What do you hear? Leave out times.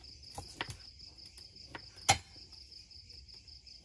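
Crickets chirring steadily, with irregular sharp knocks of a cleaver chopping chicken on a wooden chopping block and a knife cutting ginger on a board.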